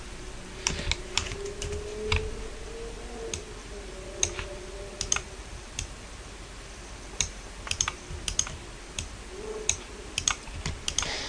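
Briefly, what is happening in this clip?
Irregular clicks of a computer mouse and keyboard keys being pressed while working in 3D modelling software.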